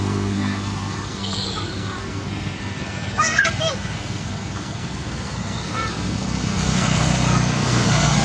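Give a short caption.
Road traffic going by.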